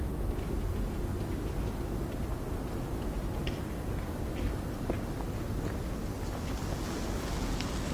Berlin: Vermessungspunkt Maybachufer / Bürknerstraße - Klangvermessung Kreuzkölln ::: 16.12.2010 ::: 01:23
Berlin, Germany, 16 December 2010